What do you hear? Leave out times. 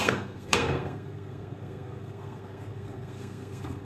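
Hand tools handled on a wooden workbench: a few short knocks and scrapes as a steel combination square and a wooden strip are set down and shifted on the bench top.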